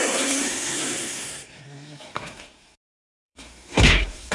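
A loud, harsh rushing noise for about a second and a half. Then, after a brief dead-silent gap, two heavy thuds about a second apart from kicks landing in a staged fight.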